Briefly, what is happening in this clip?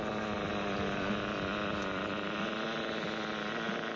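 Nitro (glow-fuel) RC car engine idling steadily. It runs at one even pitch.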